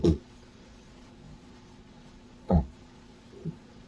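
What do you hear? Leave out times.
Handheld portable capsule espresso maker being taken apart for cleaning.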